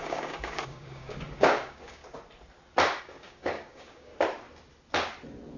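Cat's claws raking a corrugated cardboard scratcher: about a second of rapid scratching, then five separate rasping strokes spaced out over the next few seconds.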